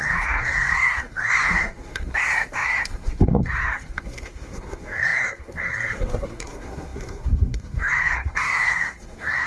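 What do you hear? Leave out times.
A flock of house crows cawing, many calls overlapping in bouts of several caws with short gaps between. A few low thumps stand out.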